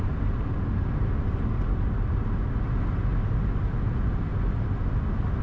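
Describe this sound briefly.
Car driving at a steady speed: a continuous low rumble of engine and tyre road noise, unchanging throughout.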